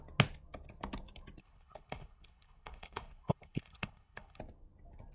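Typing on a computer keyboard: irregular, uneven key clicks with a brief pause about four and a half seconds in.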